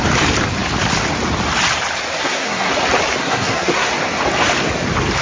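Small Atlantic surf washing over shallow sand, a steady hiss of moving water. Wind buffets the microphone with a low rumble that eases briefly about one and a half seconds in.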